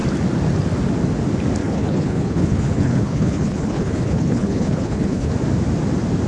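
Steady rush of river water pouring over a low dam, a constant low roar, with wind buffeting the microphone.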